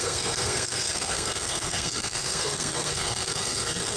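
Scratch-built brass model anchor winch, driven by a small motor on a 4.5 V battery pack, running steadily: a high whirring gear rattle with a fast, even clicking.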